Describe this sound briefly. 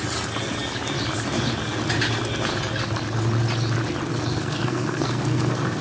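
Chicken curry in thick coconut milk boiling hard in a pan.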